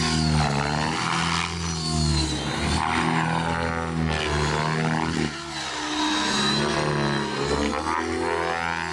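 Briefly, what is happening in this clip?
Align T-REX 600E electric RC helicopter flying aerobatics, its rotor blades and motor giving a steady whirring hum. The pitch shifts a few times and the sound sweeps and wavers as the helicopter moves about the sky.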